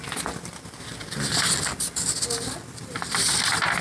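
Handling noise as a painted canvas and a paper print are moved about: soft rustling with a few light taps and knocks, loudest near the end.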